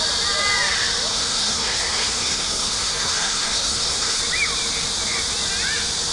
near the Gwangju Art Museum - near the Gwangju Museum of Art
Buk-gu, Gwangju, South Korea